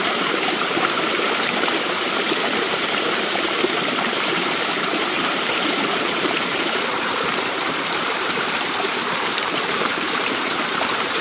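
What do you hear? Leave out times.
Steady rush and splash of a small waterfall pouring down an earth bank onto rocks and into a shallow pool.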